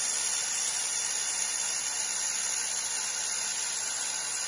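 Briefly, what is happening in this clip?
CNC router spindle cutting a wood-composite sheet.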